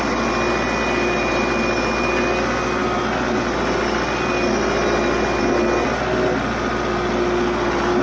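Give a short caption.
Kubota MX5400 utility tractor's four-cylinder diesel engine running steadily while it works gravel.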